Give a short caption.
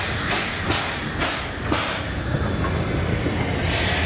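SY-class steam locomotive moving slowly on the track, with long hissing blasts of steam and repeated knocks from its running gear.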